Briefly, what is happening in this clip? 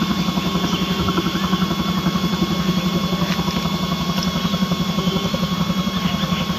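A steady low motor hum with a fast, even throb, and a few faint high chirps over it.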